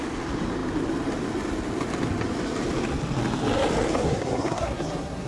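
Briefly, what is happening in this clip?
Wind rushing over the microphone along with sea noise, swelling and falling.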